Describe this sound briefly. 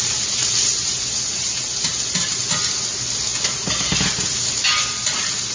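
Chopped onions and bell peppers frying in oil on a hot flat-top griddle: a steady sizzle, with scattered scrapes as a spatula stirs them.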